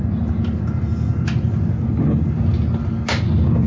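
Steady low rumble of an ICE high-speed train running, heard inside the passenger car. Over it come a few clicks and knocks from a first-class seat's lever and mechanism being worked, the sharpest about three seconds in.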